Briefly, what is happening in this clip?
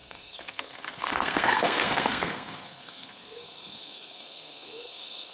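Steady high-pitched chorus of crickets and other insects.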